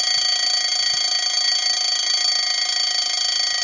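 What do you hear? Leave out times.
Alarm clock ringing: one loud, steady, high-pitched tone with many overtones, unbroken throughout.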